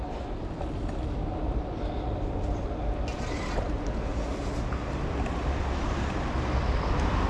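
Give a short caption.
Steady street traffic and rumble heard from a moving bicycle.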